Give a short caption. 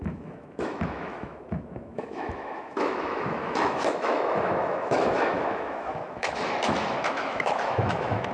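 Tennis balls being struck by rackets and bouncing, sharp hits repeated throughout and echoing in a large indoor tennis hall, with people's voices in the background.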